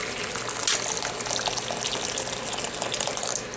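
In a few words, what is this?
water pouring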